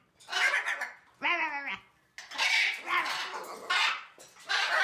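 Hyacinth macaw imitating a dog's bark: a run of about five loud barks roughly a second apart, some with a falling pitch, others harsh and raspy.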